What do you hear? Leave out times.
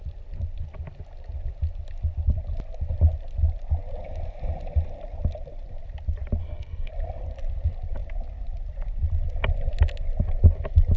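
Muffled underwater noise on a camera in its waterproof housing: an uneven low rumble of water moving against the housing, with scattered sharp clicks and crackles throughout.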